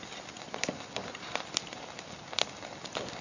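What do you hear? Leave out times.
Wood campfire crackling: irregular sharp pops and snaps, about eight of them, over a faint steady hiss.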